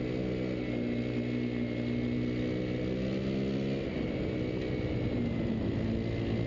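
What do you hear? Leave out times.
Go-kart engine running under way, heard close up from a camera mounted on the kart's frame.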